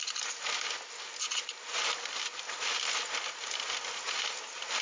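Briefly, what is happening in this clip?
Hand socket ratchet clicking and steel parts clinking as cap screws are tightened into the steel plates of a homemade shaper's body. A series of quiet, irregular clicks and clinks.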